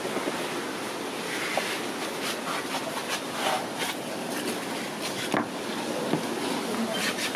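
Plastic cage tray being handled and tipped out, with scattered scrapes and light knocks and one sharper knock about five and a half seconds in.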